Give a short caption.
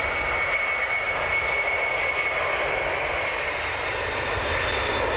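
Airliner engines running on the runway.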